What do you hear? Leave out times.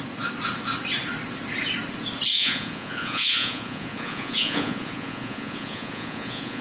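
Small birds chirping.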